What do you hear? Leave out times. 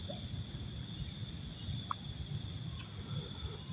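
Steady chorus of insects buzzing continuously at a high pitch.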